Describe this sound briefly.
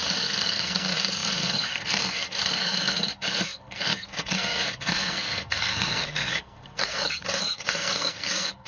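Hand-held chisel cutting spinning wood on a wood lathe: a continuous hissing scrape as shavings peel off.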